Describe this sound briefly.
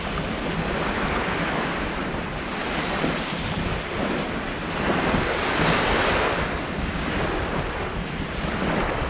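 Small waves washing onto a sandy beach.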